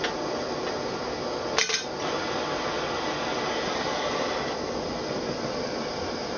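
Annealeez propane-torch brass annealer running: a steady hiss from the torch flame, with one sharp metallic clink about one and a half seconds in as an annealed rifle case drops into the catch tank, and two faint ticks from the feed wheels.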